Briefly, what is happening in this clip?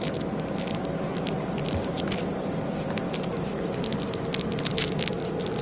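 Young Chihuahua puppies scuffling on a padded crate bed: soft rustling and scratching with scattered light clicks, over a steady low hum.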